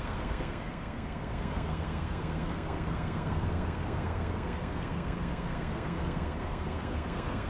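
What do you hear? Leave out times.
Light rain dripping on concrete close by, over a steady wash of busy traffic on wet roads below. The traffic makes a constant low rumble under the even hiss of the rain.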